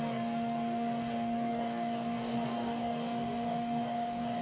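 Ninja countertop blender running at a steady high speed, blending a thick chocolate protein shake in its single-serve cup, with an even motor hum.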